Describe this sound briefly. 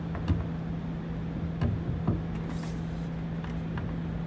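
A few light knocks and rubbing as cedar bench parts are handled and positioned on a wooden workbench.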